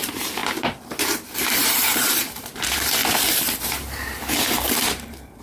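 Gift wrapping paper being torn off a box and crumpled: irregular ripping and rustling, the loudest rip shortly before the end.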